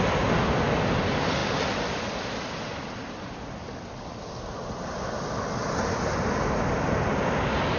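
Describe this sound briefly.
Ocean surf.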